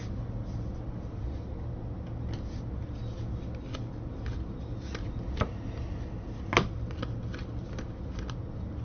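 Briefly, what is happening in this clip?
Panini Elite Extra Edition baseball cards being flipped through and moved from stack to stack by hand, with scattered sharp card clicks and snaps.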